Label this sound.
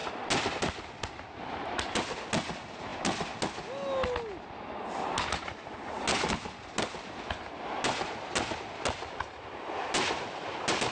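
fireworks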